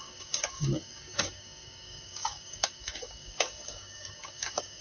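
Small scissors snipping at the plastic seal of a smartphone box, then fingers working the seal loose: an irregular scattering of short sharp clicks and crinkles, about a dozen in all.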